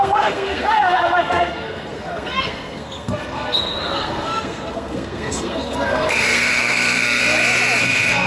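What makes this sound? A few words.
buzzer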